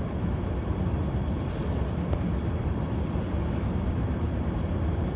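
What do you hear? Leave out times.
A steady, high-pitched insect chorus over the low rumble of CSX diesel locomotives approaching at the head of a heavy loaded coal train.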